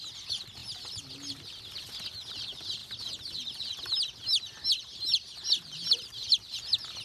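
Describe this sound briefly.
A flock of day-old country chicken chicks peeping nonstop, many high, short chirps overlapping into a steady chorus that swells louder now and then.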